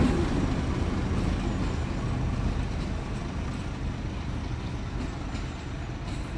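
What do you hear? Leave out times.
Diesel-hauled special train, a Bardotka T478.1001 leading and ČSD T466.0007 at the rear, running away down the line.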